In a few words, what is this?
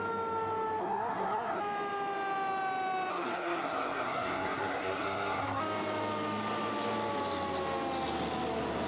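fire engine siren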